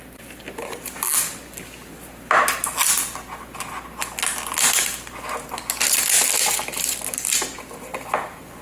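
Plastic toy packaging being handled: a wrapper crinkling and Mash'ems plastic capsules clicking and knocking on a tabletop, in irregular bursts.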